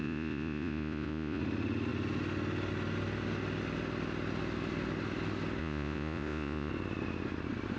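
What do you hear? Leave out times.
Triumph Scrambler 1200 XC's 1200 cc parallel-twin engine running under way in city riding.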